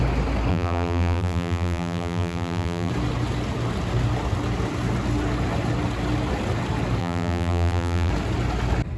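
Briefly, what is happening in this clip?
Steady rushing of running water at a hot-springs pool.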